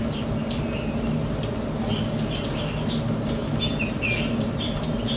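Many short, high chirps from small birds, scattered irregularly, over a steady low hum.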